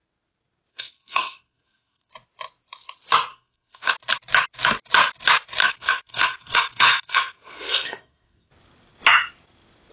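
Kitchen knife slicing a peeled onion on a wooden cutting board: a few separate cuts, then a steady run of chops about three a second, each stroke striking the board. A brief scrape follows, then a single sharp knock near the end.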